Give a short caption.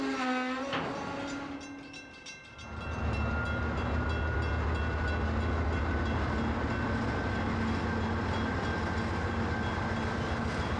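Union Pacific freight train passing: railcar wheels rolling on the rails.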